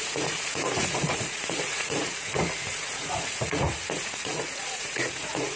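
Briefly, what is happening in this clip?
Chopped onion and garlic sizzling in hot oil in a wok, stirred with a metal spatula that scrapes and clicks against the pan in many short strokes.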